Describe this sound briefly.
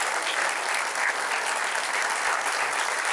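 Lecture-hall audience applauding steadily, a fairly quiet, even clapping.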